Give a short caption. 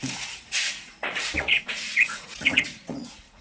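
Splashing and dripping water as an opened sea urchin is rinsed in a basin of water and lifted out, in a string of short splashes.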